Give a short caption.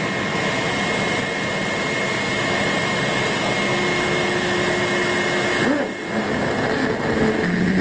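Numatic Henry canister vacuum cleaner running and drawing toilet paper into its hose inlet.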